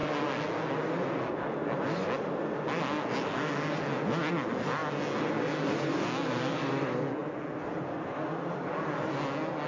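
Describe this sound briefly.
Two-stroke supercross motorcycles racing on a dirt track, their engines revving up and down as the riders accelerate and back off.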